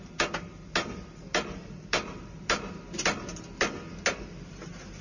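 Hand hammer striking the steel tie-rod end and steering knuckle on a Hino truck's front axle: about ten sharp blows at roughly two a second, stopping about four seconds in.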